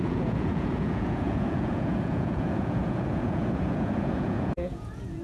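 Steady rumbling outdoor noise of wind and surf at a beach, cutting off suddenly about four and a half seconds in.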